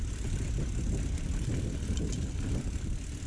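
Steady low rumble of a mountain bike rolling down a dirt trail: tyres on loose dirt and wind buffeting the microphone, with a few faint rattling clicks from the bike.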